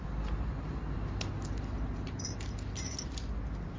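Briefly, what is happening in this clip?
Hard plastic interlocking building blocks clicking and clattering as pieces are picked through and pressed together, with scattered sharp clicks.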